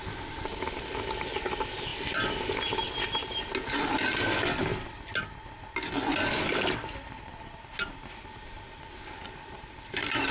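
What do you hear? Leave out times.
A ladle stirring chicken stock for pulao in a metal pot: a series of separate swishing strokes through the liquid, with sharp clinks of the ladle against the pot, several of them in quick succession later on.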